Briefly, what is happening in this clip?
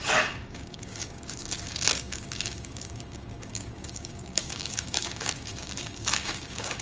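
Plastic wrapping on trading card packs crinkling and tearing as the packs are handled and opened, in irregular sharp crackles.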